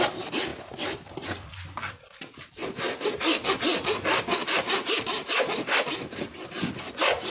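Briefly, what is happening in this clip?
Farrier's hoof rasp filing the underside of a horse's hoof, dressing it for a shoe.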